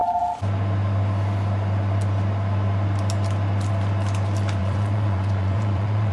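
A short pulsing tone, then, about half a second in, a steady low machine hum starts abruptly. Over the hum come scattered light clicks of a bamboo sushi rolling mat's slats as a thin maki roll is pressed and shaped in it.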